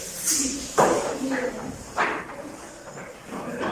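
Boys' voices in a changing room: scattered talk and calls, with two louder sudden calls about one and two seconds in.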